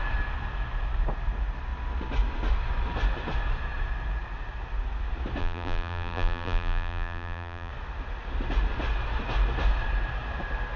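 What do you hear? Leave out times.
A long train of SNCB double-deck M6 coaches with a Class 18 electric locomotive rolling past: a steady wheel rumble with repeated clicks of the wheels over rail joints and points, and a thin high squeal now and then.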